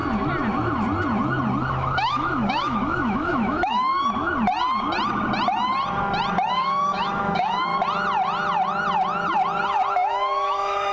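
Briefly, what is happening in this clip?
Several emergency-vehicle sirens sounding together as a procession passes.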